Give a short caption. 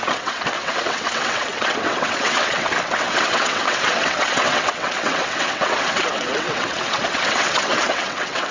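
Bulger's Hole Geyser erupting: hot water splashing and spattering up out of its pool without a break, with many sharper splashes as bursts break the surface.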